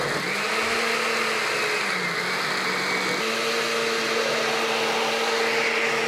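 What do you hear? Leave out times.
Glass-jar countertop blender running, liquefying chopped carrots with oil, eggs and orange juice.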